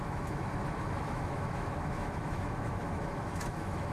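Steady rumble of a car driving, road and engine noise heard from inside the cabin.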